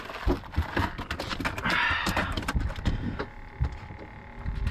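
A run of irregular knocks and clicks, the sharpest about half a second in.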